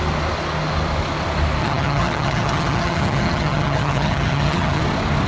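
Diesel engine of a semi tractor hauling an end-dump trailer, running steadily at a low, even pitch and growing slightly louder toward the end.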